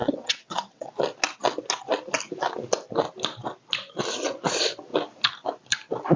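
Close, wet chewing and lip-smacking on a mouthful of crab curry, picked up on a clip-on microphone: a quick, uneven run of short smacks and clicks.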